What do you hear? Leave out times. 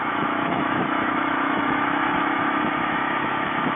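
Motorcycle engine running at low road speed, its note stepping up and down several times with throttle changes, over steady road and wind noise.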